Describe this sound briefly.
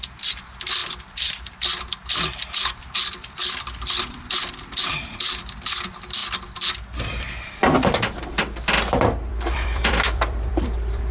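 Hand ratchet with a socket loosening a throttle-body bolt.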